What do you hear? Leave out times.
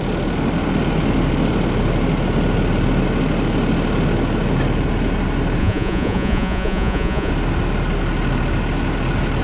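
Automated side-loader garbage truck running and driving, its engine and body making a steady drone.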